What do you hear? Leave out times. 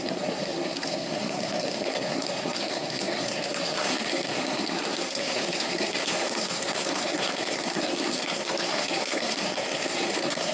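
Vegetables starting to sizzle in oil in a nonstick wok over a portable butane gas stove, the burner hissing steadily underneath.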